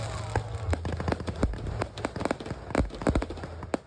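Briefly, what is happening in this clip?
Aerial fireworks going off: a rapid, irregular string of sharp bangs and crackling pops as shells and comets burst over the water.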